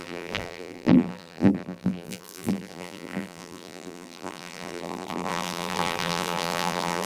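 A few knocks as a plastic jerrycan is set under a brass tap, then water from the tap running into the can, the rush growing steadily louder from about four and a half seconds in.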